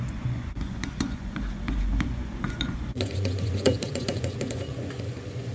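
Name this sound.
stirring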